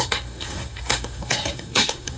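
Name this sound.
book page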